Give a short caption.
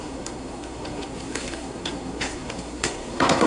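Handling noises: short clicks and rustles in a few separate clusters as a laptop's charging cable is uncoiled and plugged in.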